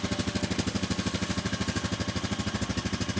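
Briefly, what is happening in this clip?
ATV engine idling steadily.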